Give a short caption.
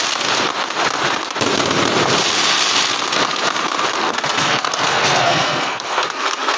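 A close fireworks display going off continuously.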